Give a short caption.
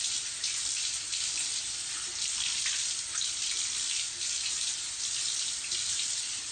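Bathroom sink tap turned on and running in a steady stream into the basin, with uneven splashing as water is cupped up in the hands to rinse a facial scrub off the face.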